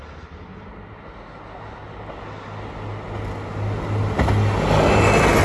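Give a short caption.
KiHa 261 series diesel express train approaching and passing close at speed.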